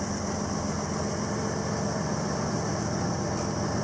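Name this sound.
diesel locomotive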